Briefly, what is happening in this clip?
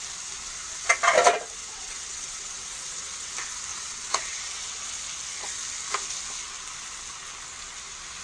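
Ground meat with diced carrots and potatoes sizzling in a frying pan as a spatula stirs and scrapes through it, with many small clicks of the spatula on the pan.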